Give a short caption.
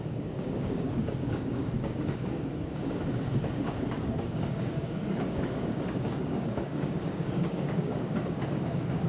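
Kintetsu 22600 series 'Ace' electric limited express rolling slowly into a station and past.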